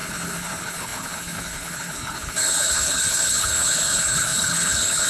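Steam hissing steadily from a 7¼-inch gauge miniature steam locomotive, getting suddenly louder about halfway through.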